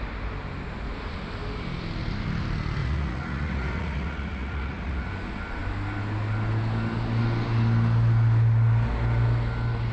Xuejin Rd., Wujie Township - At railroad crossing
In front of the railroad crossing, Traffic Sound
Sony PCM D50+ Soundman OKM II